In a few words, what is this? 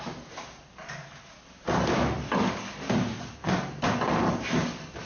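rolling pin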